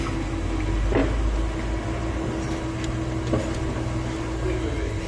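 A steady low hum with a few light clicks and knocks, about one and three seconds in, as parts are handled at a car's steering column under the dashboard. A brief hiss comes near the end.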